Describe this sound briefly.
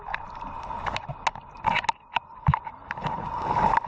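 Shallow water lapping and sloshing close to the microphone, with small splashes and ticks of water.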